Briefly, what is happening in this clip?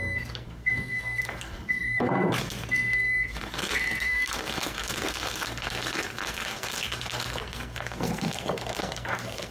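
Microwave oven finishing its heating cycle.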